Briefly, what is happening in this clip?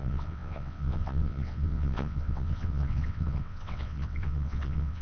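Wind buffeting an action-camera microphone in a loud, gusting low rumble, with a thin steady high tone and scattered light clicks over it.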